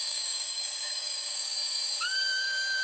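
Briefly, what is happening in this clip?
Trim router spindle on a CNC machine milling plywood with a single-flute end mill.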